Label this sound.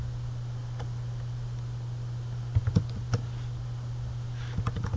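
computer keyboard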